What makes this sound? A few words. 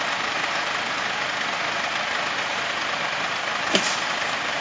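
vehicle engine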